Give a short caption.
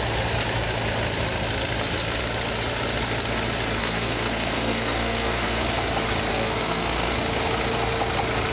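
Vintage crawler tractor's engine running steadily as it pulls a working elevating scraper through dirt.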